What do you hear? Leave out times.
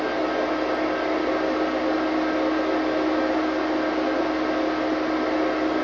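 Steady machinery drone heard inside the cab of an EMD SD60M diesel locomotive, a constant hum with several fixed pitches.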